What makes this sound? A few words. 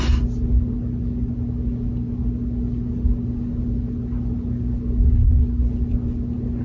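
room tone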